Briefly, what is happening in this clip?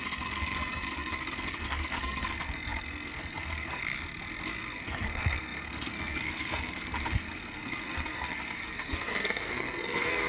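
Dirt bike's engine running as it is ridden, heard from on the bike itself.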